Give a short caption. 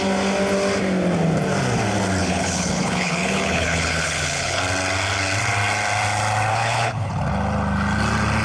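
Mud drag racing vehicle's engine at high revs.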